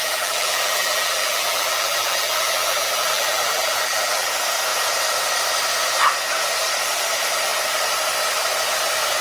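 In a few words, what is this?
hair dryer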